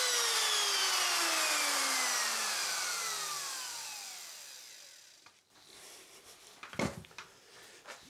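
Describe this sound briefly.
Plunge router starting and spinning up to a steady high whine as it routs a slot in a walnut block through a template.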